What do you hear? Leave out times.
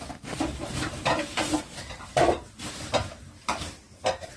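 Pots and utensils knocking and clattering as they are rummaged out of a plastic bag, with rustling in between: a series of irregular sharp knocks.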